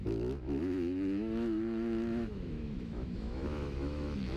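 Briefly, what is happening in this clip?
Motocross dirt bike engines racing, revving up and down in pitch, with more than one bike heard at once.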